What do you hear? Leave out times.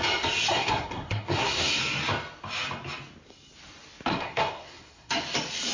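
White metal frame rails of an IKEA VANGSTA table being handled and fitted into the table's underframe: scraping and rubbing against the frame, broken by several sharp knocks and clacks.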